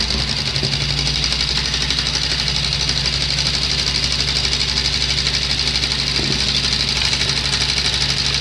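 LEGO-built solenoid engine running: the solenoid plunger clicks back and forth in a rapid, even clatter as its two wheel flywheels spin.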